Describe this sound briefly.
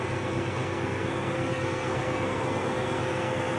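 Claas Lexion 670 combine harvester cutting barley, its engine and threshing machinery running with a steady hum of several held tones over a rushing noise. It grows steadily louder as the machine comes close.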